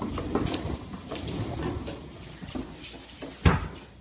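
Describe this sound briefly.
Hard plastic wheels of a toddler's ride-on toy car rolling across the floor: an uneven rumbling with small rattles.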